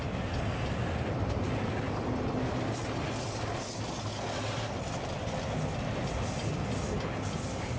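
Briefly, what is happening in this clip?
Container wagons of a freight train rolling past close by, their wheels clattering steadily over the rail joints, with occasional thin high wheel squeals on the curve.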